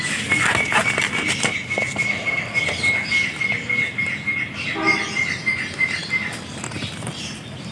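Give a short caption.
Paper pages of a spiral-bound notebook being turned and handled: faint, scattered rustles and flaps.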